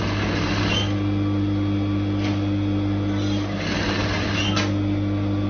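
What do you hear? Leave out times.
Electric sewing machine running steadily, stitching continuously through layers of cloth.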